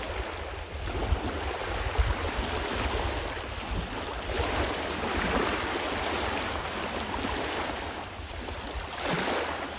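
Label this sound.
lake waves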